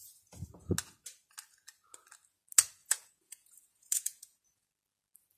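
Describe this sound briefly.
Snap-off utility knife blade picking and scraping at the edge of a plastic film on an LCD's glass: irregular light clicks and scratches.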